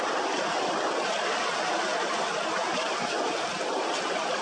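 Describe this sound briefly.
Steady rushing noise of surf and wind over choppy water.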